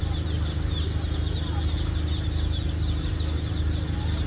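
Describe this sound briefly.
Docked fast ferry's engines idling: a steady low drone, with a continuous high chirping and faint crowd voices over it.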